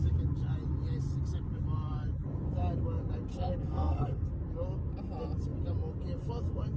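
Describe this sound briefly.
Steady low rumble of a car driving, heard from inside the cabin, with a man's voice talking over it at times.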